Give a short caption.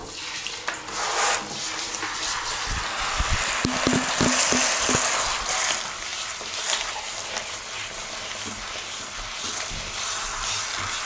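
Water from a handheld shower head spraying onto a cat and splashing on the bath cover.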